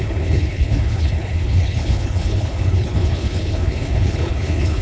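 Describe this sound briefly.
Push-pull regional train of Medie Distanze coaches rolling past along the platform track with a steady low rumble and wheel clatter.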